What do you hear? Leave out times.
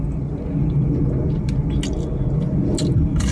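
Steady low rumble of a car heard from inside the cabin.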